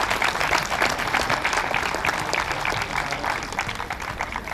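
Audience applause: many hands clapping in a dense patter that thins out and fades near the end.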